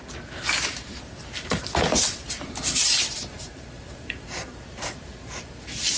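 Wooden pencil scratching on paper in short, quick sketching strokes, faint, a stroke or small cluster of strokes every second or so. The loudest comes about one and a half seconds in.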